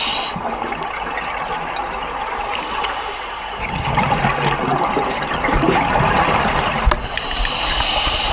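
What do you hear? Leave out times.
Underwater scuba breathing.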